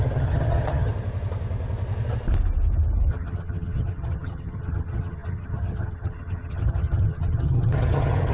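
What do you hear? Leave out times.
Side-by-side UTV driving over a rocky trail, heard from inside its cab: a steady low rumble of engine and drivetrain.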